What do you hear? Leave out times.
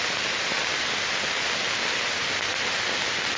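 Steady hiss with a few scattered sharp clicks and pops, and no other sound: the noise floor of a silent archive film's soundtrack.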